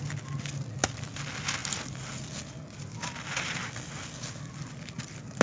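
Hands crushing and crumbling dry, dusty handmade lumps of earth: a crunchy, gritty crumbling and rustling, with a sharp crack about a second in and a louder one near the end.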